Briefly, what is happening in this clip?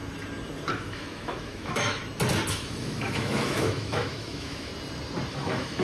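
Semi-automatic demoulding machine for polycarbonate chocolate moulds at work: its pneumatic mechanism and the hard plastic moulds give a series of sharp knocks and clacks over a steady machine hum. A few clacks come early.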